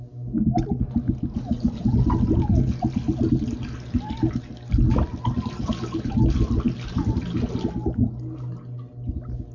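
Water running from a bathroom tap into a ceramic sink and splashing over hands being washed. The flow starts just under half a second in and dies away near the end.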